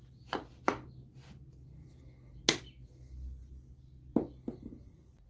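About half a dozen sharp knocks and clicks of wooden pieces being handled and set down on a workbench, the loudest a little under three seconds in, over a faint low hum.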